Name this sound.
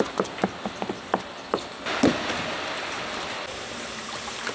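dough on tray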